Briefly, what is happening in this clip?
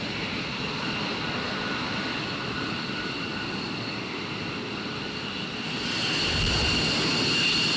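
F-15 Eagle fighter's twin jet engines running with a steady high whine over a roar.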